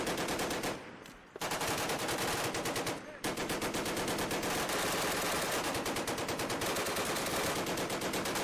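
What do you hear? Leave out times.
Belt-fed machine gun firing long bursts of rapid automatic fire, broken by short pauses.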